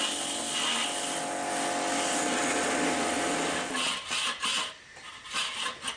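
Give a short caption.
Pressure washer spraying water into the bowl of a kettle grill: a loud hiss of spray with the washer's pump motor running underneath.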